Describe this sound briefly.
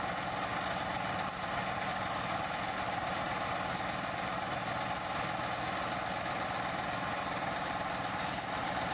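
A 12-blade organic-waste chopper runs steadily, driven by a single-cylinder diesel engine, shredding organic waste for compost. The running is loud and even, with a constant whine and no pauses.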